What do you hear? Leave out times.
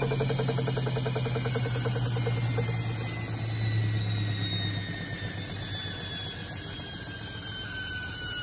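Baumatic washer-dryer's drive motor and drum spinning down after the spin that follows the main-wash drain.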